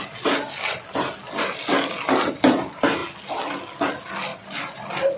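Spatula stirring and scraping sticky, syrup-coated vermicelli kesari around a nonstick pan, in repeated wet strokes about two to three a second.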